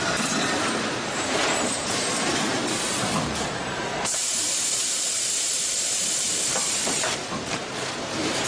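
Packing machine bagging frozen chicken legs, running with rattling and knocking. About three and a half seconds in, a loud steady hiss of air from the machine's pneumatic jaws covers everything for about three seconds and then stops suddenly, before the knocking returns.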